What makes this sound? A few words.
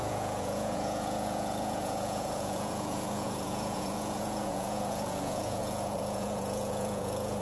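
lawn mower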